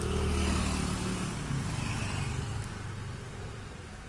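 Low engine hum of a motor vehicle, louder at first and fading away, heard in the background.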